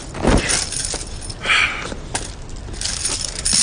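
Heavy iron chain clinking and rattling as a man is thrown to the ground, with a sharp thud about half a second in and a louder clatter just before the end.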